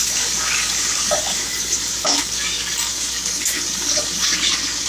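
Sausages sizzling as they dry-fry in a pan with no oil: a steady frying hiss, with a couple of short clicks.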